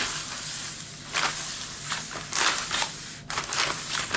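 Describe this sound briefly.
Shiny plastic packet wrapper crinkling and crackling as it is unwrapped and peeled open by hand.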